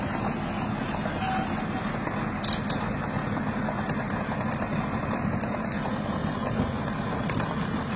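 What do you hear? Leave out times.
Heavy six-wheeled military truck's engine running steadily under load as it tows a tracked AMX-13 tank over grass, with a few faint clicks.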